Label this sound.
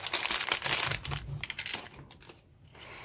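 plastic bag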